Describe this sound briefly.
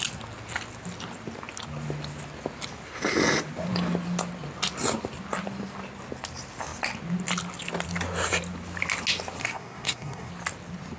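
Close-up eating sounds of Jollibee Chickenjoy fried chicken: biting into the crispy skin and chewing, with irregular crunches and wet mouth clicks.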